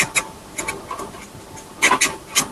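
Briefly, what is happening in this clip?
Staedtler felt-tip pen writing a word in capital letters on paper.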